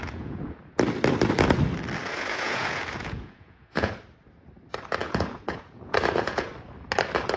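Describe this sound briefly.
Fireworks display.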